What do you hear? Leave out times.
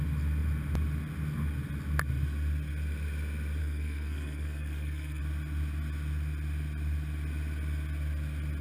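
A fishing boat's engine running steadily under way, heard from inside the wheelhouse as a constant low drone.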